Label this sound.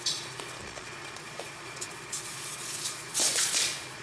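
clicks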